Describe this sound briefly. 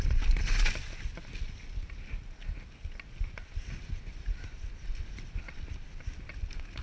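Mountain bike descending a rough dirt singletrack: tyre noise and rattling of the bike over the trail.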